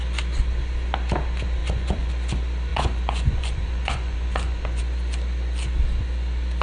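Kitchen knife slicing vegetables on a wooden cutting board: irregular sharp knocks of the blade against the board, over a steady low hum.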